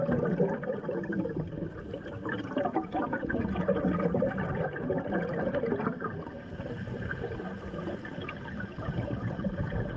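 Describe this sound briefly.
Underwater audio on a scuba dive: divers' exhaled regulator bubbles rushing and gurgling past the camera over a steady water noise.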